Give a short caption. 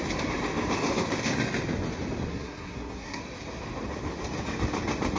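Freight cars rolling past close by: a steady rumble of steel wheels on rail with repeated clicks as the wheels cross rail joints. Double-stack container well cars give way to boxcars.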